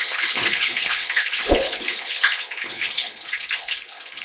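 Hot cooking oil sizzling and crackling around pieces of pan-fried tuna, dying down toward the end, with one knock about one and a half seconds in and a small click after it.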